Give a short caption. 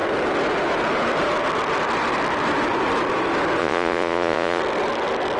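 Avro Vulcan bomber's four Rolls-Royce Olympus turbojets making a loud, steady jet roar as it flies its display overhead.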